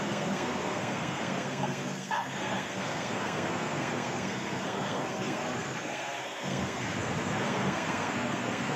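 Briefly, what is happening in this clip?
Electric demolition (chipping) hammer running steadily against a bathroom wall, breaking off old tiles and plaster.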